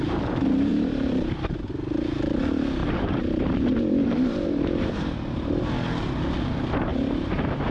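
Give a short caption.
Husqvarna 701's single-cylinder four-stroke engine being ridden hard off-road, its pitch rising and falling again and again with throttle and gear changes.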